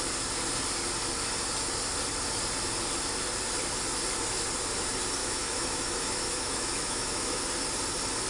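Bathroom sink faucet running steadily into the basin, an even hiss of water, while soapy hands are rubbed together.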